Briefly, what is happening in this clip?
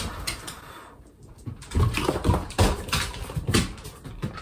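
A German Shorthaired Pointer leaping after soap bubbles.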